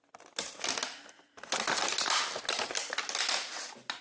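Clear plastic packaging crinkling and crackling as it is handled, a dense run of small clicks and crackles starting about half a second in and loudest in the middle.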